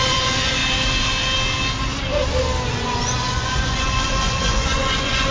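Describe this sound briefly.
Feilun FT009 RC speedboat's brushless electric motor whining steadily as the boat runs on the water.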